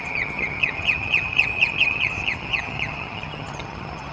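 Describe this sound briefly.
Osprey calling as it leaves the nest.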